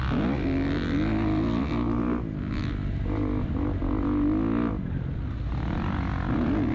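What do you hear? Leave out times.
Dirt bike engine heard on board while riding a motocross track, revving up and easing off again and again as the rider accelerates, shifts and rolls off the throttle.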